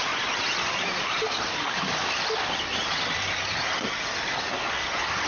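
Several 4WD radio-controlled off-road buggies racing on a dirt track: a steady wash of motor and tyre noise with a few short chirps.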